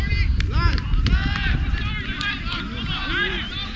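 Distant players shouting and calling out across the pitch, over a constant low rumble.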